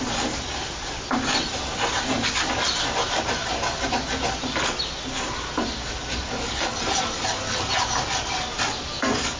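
Wooden spoon stirring and scraping a bubbling butter-and-flour roux in a stainless steel skillet over a steady sizzle, the roux cooking on medium-high heat for pan gravy. There are two sharper knocks of the spoon against the pan near the end.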